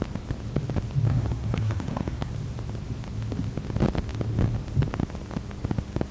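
Steady low electrical hum under hiss, with scattered crackling clicks that come thicker for a while after about four seconds: the background noise of an old, worn soundtrack.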